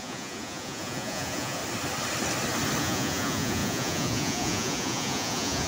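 Surf breaking on a sandy beach: a steady wash of waves that swells louder about one and a half seconds in.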